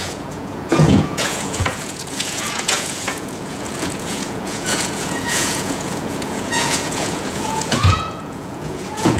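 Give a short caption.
Unboxing noise: plastic wrap crinkling, foam packing and cardboard rustling and scraping as a computer case is lifted out of its box, with scattered knocks.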